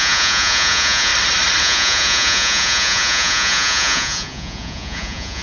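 Fiber laser cutting red copper plate: the assist gas jet from the cutting nozzle hisses loudly and steadily, then cuts off abruptly about four seconds in as the cut finishes, leaving a low machine hum.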